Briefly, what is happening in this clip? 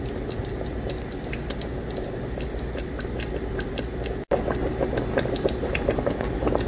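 Chicken adobo braising in a pot, the sauce simmering and sputtering with a steady crackle of small pops and bubbles.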